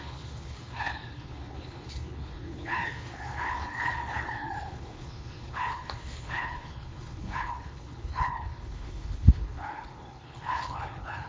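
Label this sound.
dog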